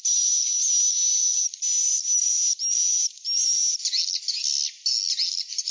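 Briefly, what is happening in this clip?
Recorded swiftlet calls, the lure track played to draw swiftlets to roost in a swiftlet house.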